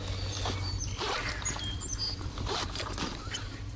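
Camera lenses being wiped clean: a few short rasping, rubbing strokes, over a low steady hum.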